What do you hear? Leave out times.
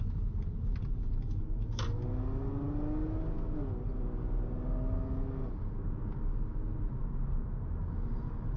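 3.2-litre VR6 engine and cat-deleted exhaust of a 2006 Volkswagen Passat running under way at an easy pace, a steady low rumble.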